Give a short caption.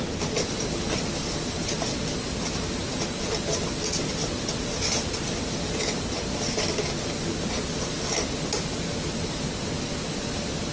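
Small clicks, taps and crinkles of hands opening and handling Shopkins toy packaging: a small cardboard box and a foil pack.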